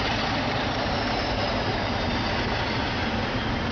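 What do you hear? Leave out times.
Mainline diesel locomotive approaching and running close past with a train of coaches. Its engine is running under power.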